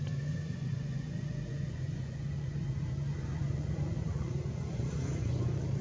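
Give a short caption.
A motor vehicle engine running steadily, a low hum that swells and eases slightly.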